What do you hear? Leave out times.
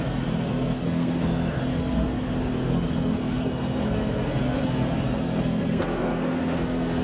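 Doosan DBC130II CNC horizontal boring mill's motors and pumps running: a steady mechanical hum with several low steady tones.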